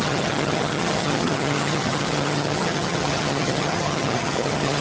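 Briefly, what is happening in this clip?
Wind buffeting the microphone over rushing water from passing boats, with boat engines running.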